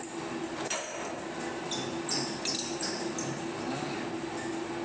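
Weight-room ambience with a steady hum, and several short metallic clinks of gym equipment about two to three seconds in, as cable-machine handles and weights knock.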